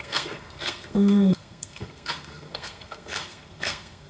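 Close-miked chewing of a mouthful of raw onion and pickled herring: a string of soft crunchy clicks. About a second in, a short hummed 'mm' of the voice.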